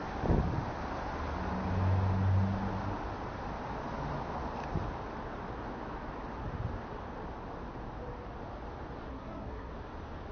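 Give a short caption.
City street traffic: a steady wash of vehicles passing.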